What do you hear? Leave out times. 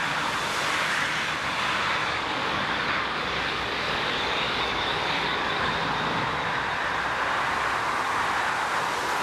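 Steady, even noise of an Airbus A380's jet engines running at low thrust as it rolls along the runway, with a faint steady high whine over the noise.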